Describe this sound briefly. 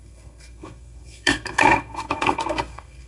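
Cardboard model pieces being handled: light scratching and tapping.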